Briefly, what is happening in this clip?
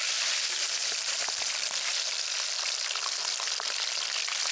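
Whole quail deep-frying in hot oil in a metal wok, a loud sizzle that starts as the birds go in and eases slowly, with a few sharp pops of spattering oil.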